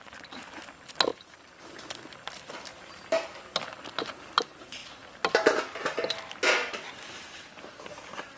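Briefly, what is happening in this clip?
Metal ladle clinking and scraping against a wok while stir-frying vegetables, in irregular knocks.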